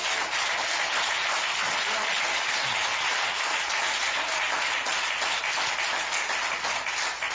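Congregation applauding, with many hands clapping together, dying down near the end.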